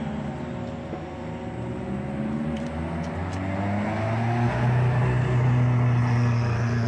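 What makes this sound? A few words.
race car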